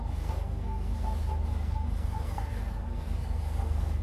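Steady low hum of the cruise boat's engine, heard from inside the cabin, while a striped roller blind is pulled up.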